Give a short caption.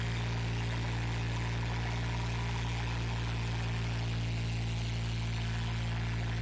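Swaraj 963 FE tractor's three-cylinder diesel engine running loud and steady at one held speed, labouring under heavy load as it pulls two harrows, with black smoke pouring from the exhaust.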